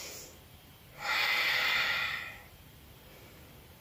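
A woman breathing slowly and faintly: one breath trails off at the start and another, about a second and a half long, comes about a second in.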